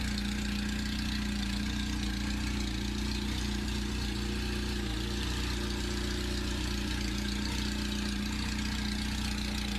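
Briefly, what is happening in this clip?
Motorcycle engine idling steadily through a Tokyo Tekkan exhaust.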